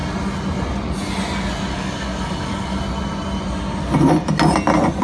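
Steady machinery hum with a low tone, with a brief louder, irregular burst about four seconds in.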